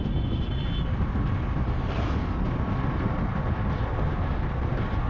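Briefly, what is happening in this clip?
A vehicle travelling along a road: a steady, dense rumble of engine and road noise, heaviest in the low end, with faint steady tones running through it.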